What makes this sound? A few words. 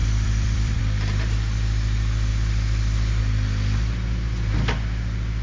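backhoe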